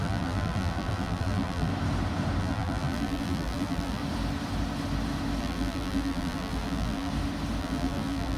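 Diesel engine of a Fiat ALn 668 railcar idling while the railcar stands still: a steady, even hum with a held low tone. A brief click near the end.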